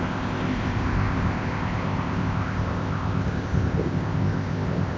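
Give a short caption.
Steady low rumble of motor vehicles.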